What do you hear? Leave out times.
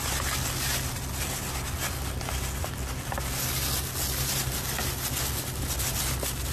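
Close rustling and crinkling of a nylon padded jacket and a plastic bag being handled, with many small crackles and a steady low rumble underneath.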